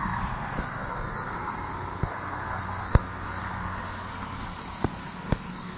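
Steady chorus of insects trilling, with a low rumble underneath and a few sharp clicks.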